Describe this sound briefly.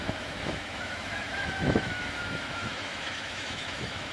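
Freight train pushed by a DF7G diesel shunting locomotive rolling away.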